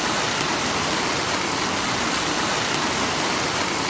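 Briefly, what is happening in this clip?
Fast-flowing floodwater rushing.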